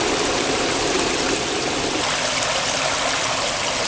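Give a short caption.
Shallow stream water running steadily over and around a fallen log, an even rushing and splashing.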